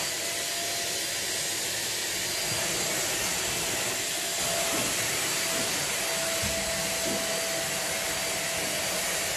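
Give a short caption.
Deerma DX700 corded stick vacuum cleaner switched off, its motor whine falling away in pitch.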